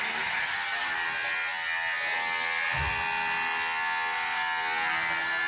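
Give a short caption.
Electric hair clippers buzzing steadily while cutting hair on the head.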